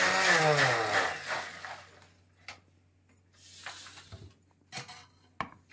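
Electric mixer grinder (mixie) grinding aloe vera and ginger with water, then switched off: the motor's hum falls in pitch and fades away over about a second. A few light knocks and clicks follow near the end.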